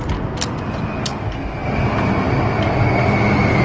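Low, steady rumble of a passing road vehicle that grows louder about halfway through, with a faint steady high whine over it. A few light clicks come from handling the wires and a small hand tool.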